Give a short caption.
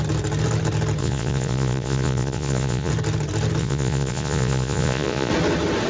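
A no-prep Chevy Nova drag car's race engine running loud and steady at the line.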